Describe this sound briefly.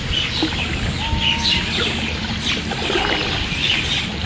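Many birds chirping continuously, with a few short separate calls.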